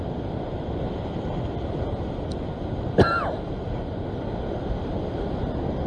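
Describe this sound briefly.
Steady wash of ocean surf surging against a rock shore.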